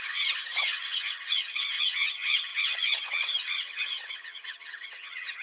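A flock of white-backed stilts calling: a dense run of rapid, overlapping high calls, fading out over the last two seconds.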